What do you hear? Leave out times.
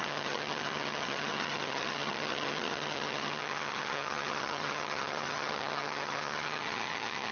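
Cessna 172's piston engine and propeller drone steadily, with the rush of airflow, heard from inside the cabin.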